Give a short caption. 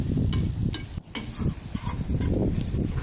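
A metal spoon stirring and scraping food in a cooking pot, with short clicks of the spoon against the pot, over an uneven low rumble.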